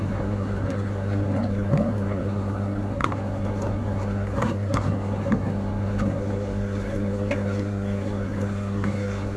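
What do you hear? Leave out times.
Water in a catfish bucket bubbling and churning from air tubes, over the steady hum of an electric air pump.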